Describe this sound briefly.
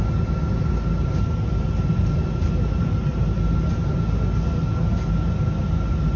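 Airliner cabin noise while taxiing: the steady low rumble of the jet engines and rolling airframe, with a thin constant whine over it.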